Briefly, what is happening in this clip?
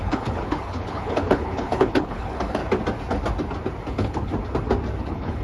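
Carriages of a 15-inch gauge miniature railway train running along the track, heard from an open carriage: a steady rumble of wheels on rail with frequent clicks and rattles.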